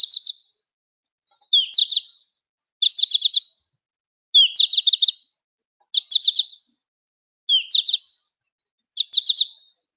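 American goldfinch flight call, the 'po-ta-to-chip' call: a quick run of three to five high chirps, repeated about every second and a half, eight times.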